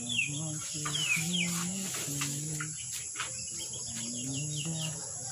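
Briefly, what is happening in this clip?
Small birds chirping over and over in short, quick, falling notes, often in clusters of two to four, over a steady high-pitched insect drone. Occasional short clicks and rustles.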